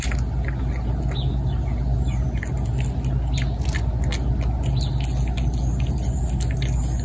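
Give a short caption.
Feral tabby cat eating wet food off a plate.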